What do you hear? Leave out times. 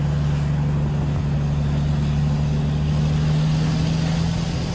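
Tractor-trailer's diesel engine droning inside the cab as the truck climbs a mountain road. The engine note drops and rises a few times.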